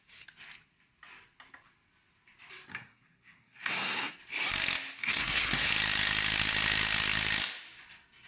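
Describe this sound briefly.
Lomvum LOM-001 cordless brushless impact wrench with a 17 mm socket hammering on a motorcycle axle nut. It runs in loud bursts.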